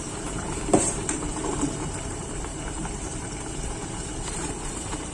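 Noodles boiling in water in a steel pot, a steady low hiss, with a couple of light knocks of a steel spoon against the pot about half a second in.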